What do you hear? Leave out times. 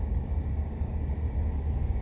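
Car engine idling steadily, heard from inside the cabin as an even low rumble.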